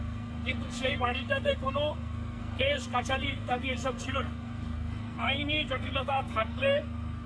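Steady low drone of an engine running, with a slow, regular throb and a constant hum, under a man's speech.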